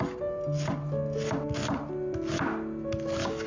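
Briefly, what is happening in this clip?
Chef's knife slicing an onion on a wooden cutting board.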